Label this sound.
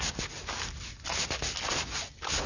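footsteps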